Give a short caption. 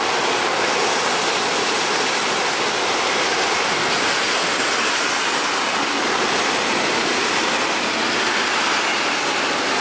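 A passenger train of double-deck coaches hauled by a locomotive passing close at speed.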